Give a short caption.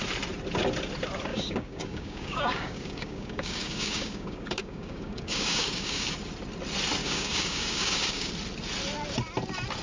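Rustling of plastic bags and wrappers, with occasional sharp clicks and knocks, as trash is gathered by hand from inside a car. A steady hiss runs underneath.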